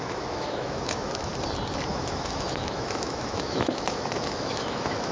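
Freshly lit campfire crackling, with irregular pops and a few sharper snaps around the middle, over a steady hiss.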